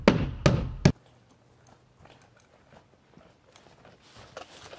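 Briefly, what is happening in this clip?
Hammer driving nails through OSB wall sheathing into wooden framing, in four runs of quick blows with pauses between.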